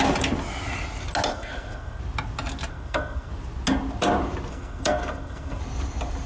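Screwdriver and wires clicking and knocking against the metal of an air-conditioning condenser's electrical compartment as the terminal connections are worked. About ten sharp, irregular clicks, the loudest cluster right at the start and the rest spaced roughly a second apart.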